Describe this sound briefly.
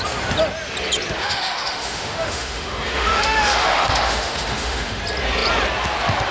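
Live arena sound of a basketball game: a basketball bouncing on the hardwood court over steady crowd noise.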